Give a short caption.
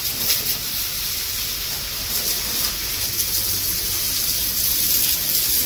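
High-pressure water jet hissing as it sprays and spatters against the mud-caked crawler track and undercarriage of a New Holland 8060 combine harvester.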